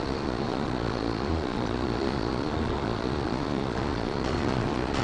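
Dairy barn fans and machinery running: a steady rushing drone over a low hum.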